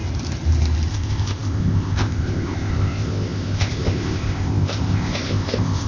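A steady low rumble throughout, with faint rustling of a plastic bag and the soft patter of potting soil being poured into a clay pot.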